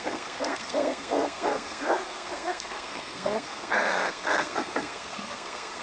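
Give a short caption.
Steady rush of a shallow rocky stream.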